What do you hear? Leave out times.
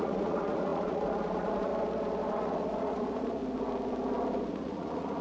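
An air tanker's engines drone steadily through a fire-retardant drop, with a slowly wavering pitch.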